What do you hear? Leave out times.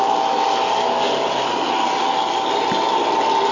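Gilbert American Flyer 499 New Haven S-gauge model electric locomotive running with its train of cars on sectional track.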